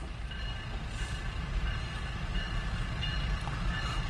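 A steady low engine rumble heard from inside a vehicle cab, with faint thin high tones now and then.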